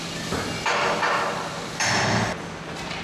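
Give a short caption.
Shipyard work noise: a steady machinery hum.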